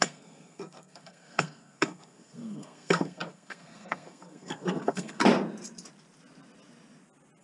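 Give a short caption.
Hammer blows on a small range hood fan motor held in a metal bench vise, knocking it apart for scrap.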